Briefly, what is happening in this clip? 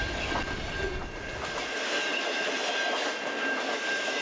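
Freight cars, tank cars and autoracks, rolling past at close range: steel wheels rumbling on the rail with frequent clicks over the joints and a thin steady whine.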